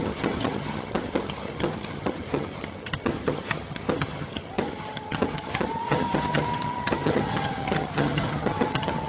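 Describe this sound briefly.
Fireworks display.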